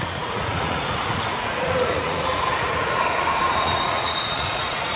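A basketball bouncing on a gym floor during a youth basketball game, over a steady hubbub of players and spectators in a large hall.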